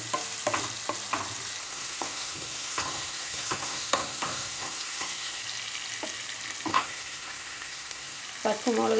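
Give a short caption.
Sliced onions sizzling in hot oil in a nonstick pan, stirred with a wooden spatula that taps and scrapes the pan in irregular short clicks over a steady frying hiss.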